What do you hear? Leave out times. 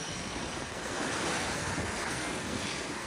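Sea waves breaking and surging against a rocky shore, with wind buffeting the microphone.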